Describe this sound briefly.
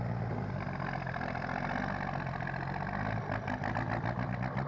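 Leyland 411 diesel engine of a loaded truck running under load, a steady low engine hum.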